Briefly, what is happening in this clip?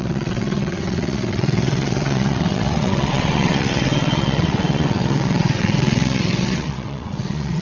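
Market-yard traffic noise: vehicle engines running in a steady low rumble.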